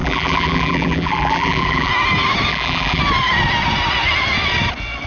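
12-volt electric ride-on toy quad driving across grass: a high motor-and-gearbox whine over a low rumble, wavering up and down with speed. The whine cuts off sharply about four and a half seconds in as the quad stops.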